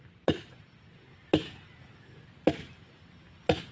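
Four sharp chopping blows of a long blade into a dry log, about one a second, as firewood is split by hand.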